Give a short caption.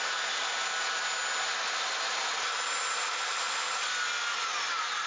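Corded circular saw ripping a sheet of plywood lengthwise along a straight-edge guide, the blade cutting steadily through the wood.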